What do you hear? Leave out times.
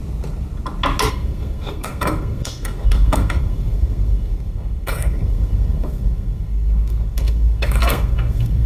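Small metal parts clinking and tapping as a motorcycle head steady bar and its bolts and washers are fitted to the bracket by hand.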